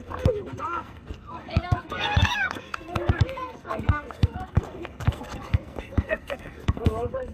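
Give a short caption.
Players' voices calling out during an outdoor volleyball game, with frequent sharp knocks and smacks, including the ball being struck.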